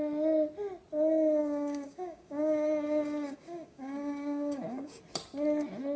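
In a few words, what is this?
baby voice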